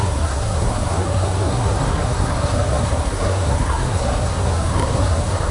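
Cessna 208 Caravan's single turboprop engine and propeller droning steadily in the cockpit during the climb, a steady low drone.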